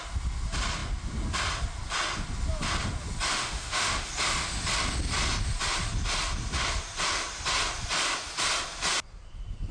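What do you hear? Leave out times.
Steam locomotive's exhaust chuffing as it gets under way.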